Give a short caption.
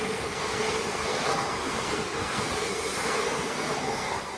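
Great Northern Class 387 electric multiple unit passing at speed on the through line.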